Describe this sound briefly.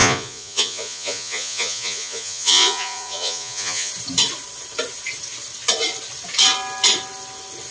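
Metal spatula stirring and scraping in a steel wok, garlic sizzling steadily in the hot oil.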